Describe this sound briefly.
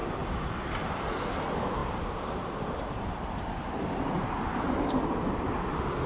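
Wind on the microphone of a camera on a moving bicycle, mixed with road traffic passing on the avenue beside the bike path.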